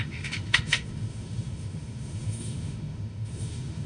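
A few light clicks and clinks in the first second, then a low steady hum of room noise.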